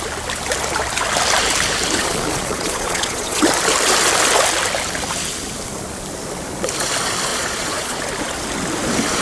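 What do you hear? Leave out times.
Gentle waves lapping and washing against a rocky shore.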